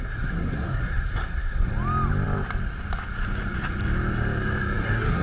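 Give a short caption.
Utility vehicles driving through shallow water: engines running and rising and falling in pitch, with water splashing and wind buffeting the microphone.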